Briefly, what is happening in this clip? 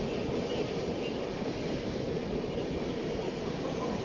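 Express train running at speed, heard from an open coach doorway: a steady, loud noise of the wheels running on the rails.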